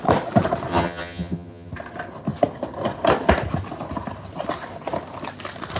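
A cardboard trading-card blaster box being opened by hand: a tearing, rustling burst in the first second and a half, then scattered crinkles and light clicks of cardboard and wrapped packs being handled.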